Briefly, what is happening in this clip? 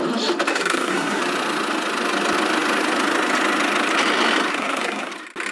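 Tractor engine running steadily.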